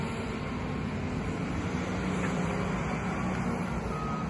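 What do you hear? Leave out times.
Hitachi ZX hydraulic excavator's diesel engine running steadily while its bucket scrapes and knocks on loose rock, with frequent sharp clacks of stone.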